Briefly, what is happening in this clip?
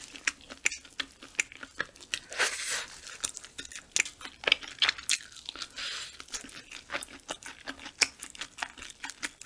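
Close-miked chewing of frog meat, with many sharp, irregular crunches and wet mouth sounds.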